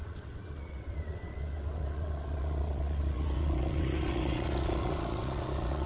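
A motor vehicle's engine passing on the street over a steady low traffic hum; it grows louder about two and a half seconds in and eases off toward the end.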